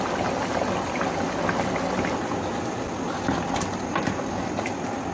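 Mutton curry simmering and bubbling in a pot as yogurt is stirred in with a spatula, with a few sharp clicks of the spatula against the pot a little past the middle.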